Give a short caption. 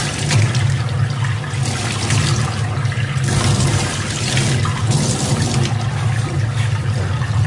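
Tap water running into a stainless steel sink and splashing over a baby chimpanzee sitting under the stream, with uneven surges of splashing.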